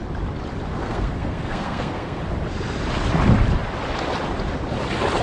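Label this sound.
wind and river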